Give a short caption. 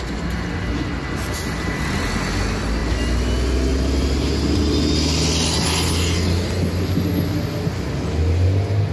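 City street traffic: vehicle engines and passing cars.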